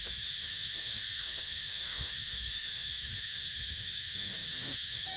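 Insects droning, a continuous high-pitched buzz, with a few faint short calls that slide down in pitch scattered through it.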